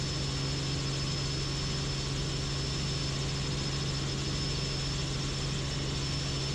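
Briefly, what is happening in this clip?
Helicopter in flight: a steady engine and rotor drone, with a constant high-pitched whine above it.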